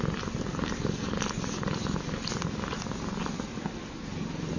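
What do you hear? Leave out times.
Ragdoll kitten purring steadily and close up, with many faint crackles mixed in.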